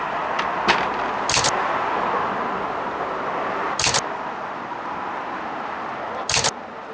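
Three sharp double clicks of a camera shutter, evenly spaced about two and a half seconds apart, over a steady low hiss, with two fainter clicks just before the first.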